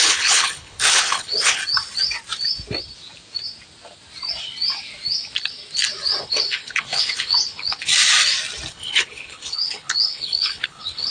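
Plastic bag rustling and crinkling in bursts, loudest near the start and again about eight seconds in, among small clicks of puffed rice being handled and eaten. Behind it, a small bird chirps over and over in short high notes, a few a second.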